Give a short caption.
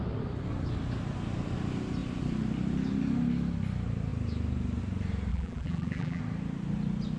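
Road traffic noise from cars and motorbikes running and passing on a street: a steady low rumble with engine tones rising and falling as vehicles go by.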